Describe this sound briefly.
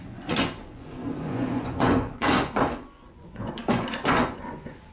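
Steel pipes and Kee Klamp pipe fittings knocking and clanking on a wooden worktop as a pipe frame is handled and laid out: a dozen or so separate sharp knocks.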